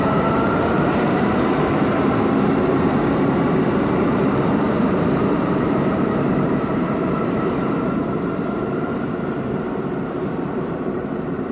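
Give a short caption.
R32 subway train running past at close range along the platform.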